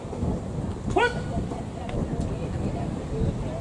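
Low rumble of wind buffeting the microphone on an open ballfield, with one short rising shout from a person about a second in and faint voices afterwards.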